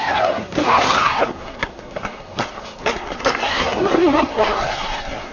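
Zipper of a Dometic HUB inflatable tent's window panel being pulled open in two long drags, its rasp rising and falling in pitch as the pull speeds up and slows. Fabric is handled in between, with a few light clicks.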